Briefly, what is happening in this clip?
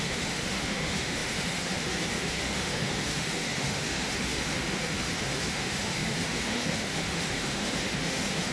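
Shallow stream water flowing over rocks, a steady rush of running water.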